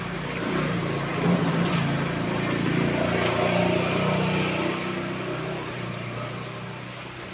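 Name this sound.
motorcycle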